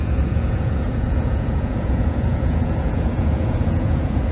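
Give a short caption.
Steady road noise from inside a vehicle moving at highway speed: a low rumble of tyres and engine with a faint steady hum.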